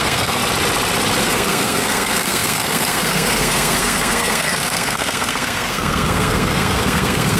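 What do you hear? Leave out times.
Engines of small diesel tractors and a utility truck driving past one after another, with a knocking diesel note.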